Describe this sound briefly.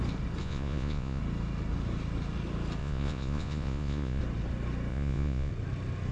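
Motorcycle engine running steadily while the bike is ridden.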